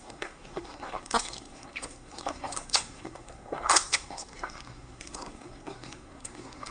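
Close-miked eating of saucy instant black bean noodles (spicy jjajangmyeon): wet slurps, chewing and sharp mouth smacks in an irregular run. The loudest comes about four seconds in.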